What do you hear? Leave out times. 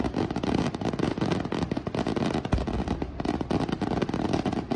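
Aerial fireworks shells going off in a rapid, near-continuous barrage of bangs and crackles.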